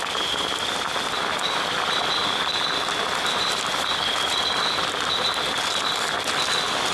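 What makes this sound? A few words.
campfire pot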